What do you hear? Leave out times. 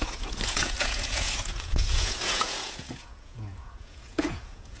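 Dry leaf litter crunching and rustling with scattered clicks and knocks as the eggs are handled and set into a coconut-shell bowl.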